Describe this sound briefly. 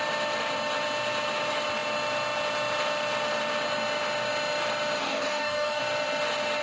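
Accurpress 175-ton CNC hydraulic press brake running, its hydraulic pump motor giving a steady whine with several held tones.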